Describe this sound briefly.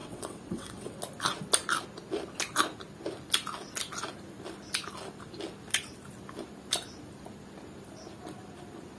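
Close-miked eating sounds of someone chewing curry, rice and roti.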